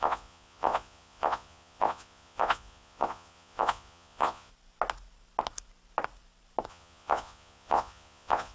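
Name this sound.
footsteps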